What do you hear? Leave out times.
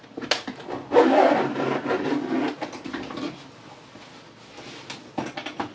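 A hard-shell suitcase being shut.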